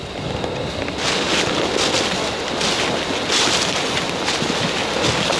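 Footsteps through dry leaves and grass: an irregular run of crunches and rustling, the loudest about three seconds in.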